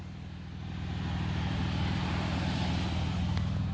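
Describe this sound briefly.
Car engines as cars drive off one after another.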